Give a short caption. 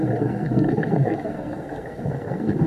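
Underwater sound of a scuba diver breathing through a regulator.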